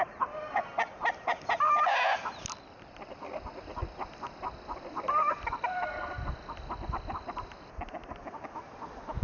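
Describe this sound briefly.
Chickens clucking.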